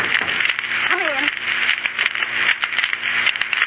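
Steady hiss and crackle of an old 1930s radio transcription recording, with a low hum under it. A single short voiced sound rises and falls about a second in.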